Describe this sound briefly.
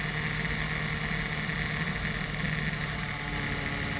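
Motorcycle engine heard from on board while riding, its note falling and rising with the throttle through a run of bends.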